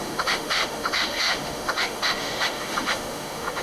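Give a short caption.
Red-legged partridge calling.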